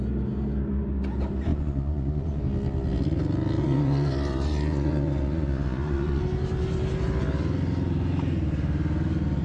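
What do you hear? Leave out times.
Side-by-side UTV engine running under load while driving on sand.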